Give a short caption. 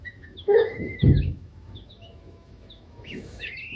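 Young brooder chicks peeping: many short, high cheeps, often overlapping, most sliding downward in pitch.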